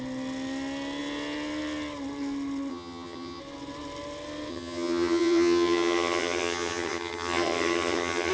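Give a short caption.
Onboard sound of a Suzuki GSX-R sportbike's inline-four engine at high revs on track, with wind rushing past the microphone.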